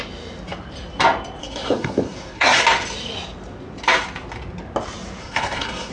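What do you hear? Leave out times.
Steel spatula scraping and clinking against a steel kadhai as a crumbly mixture is scraped out into a steel plate.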